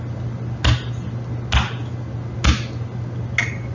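Finger snapping: four crisp snaps at an even pace, about one a second.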